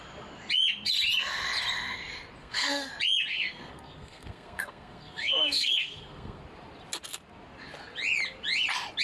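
Small birds chirping in short, sharp calls that come every second or two, some in quick pairs.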